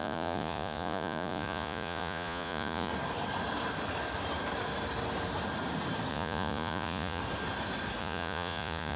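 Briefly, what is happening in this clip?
Freight train cars rolling past at a grade crossing: a loud, steady rumble of steel wheels on the rails, with a steady high-pitched tone running through it.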